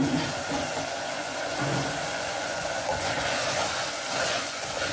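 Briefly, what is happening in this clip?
Beef pieces sizzling in a hot pot as a spatula stirs them, with frequent short scrapes and knocks of the spatula against the pan over a steady frying hiss.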